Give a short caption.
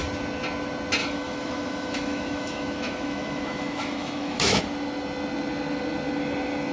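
Stick-welding set-up with an X-Machine MMA-265 inverter welder: a steady electrical hum, broken by a few sharp crackles as the electrode strikes an arc on the steel.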